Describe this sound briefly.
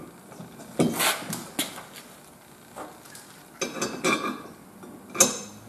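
Metal bolts and wing nuts clinking and knocking against the square metal tubes of tree-stand ladder braces as they are fitted by hand: scattered sharp clicks and taps.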